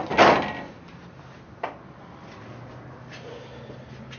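A short clattering scrape, then a single sharp knock a little under two seconds in, followed by a few faint ticks over a low steady hum.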